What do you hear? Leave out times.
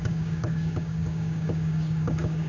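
A few sharp plastic clicks and ticks as a hand tool works at the plastic case of a small Bluetooth speaker, over a steady low hum.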